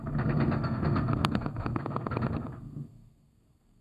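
Gondola cable car's running gear clattering on the haul rope, heard from inside the cabin. A rapid rattling rumble starts suddenly, with a sharp click about one and a half seconds in, and fades out about three seconds in.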